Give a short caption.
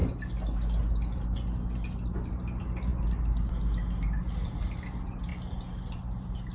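Aquarium filtration running: water dripping and trickling over a steady low hum.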